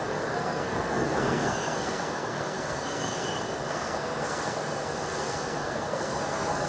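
Steady, dense mechanical noise of CNC machine tools running in a factory machine shop, with two faint short high tones about one and a half and three seconds in.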